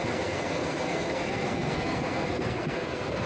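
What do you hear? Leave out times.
Car driving at speed on a dual carriageway: steady road and tyre noise.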